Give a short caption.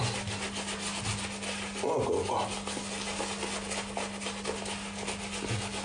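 Badger-hair shaving brush scrubbing lather onto the face: a continuous soft rubbing and scratching of wet bristles over skin and stubble, made of many quick strokes.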